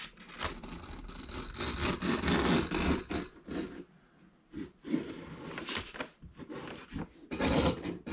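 Caliper jaw tip scratching a circle into wooden wall boards: rough scraping strokes, repeated with short pauses.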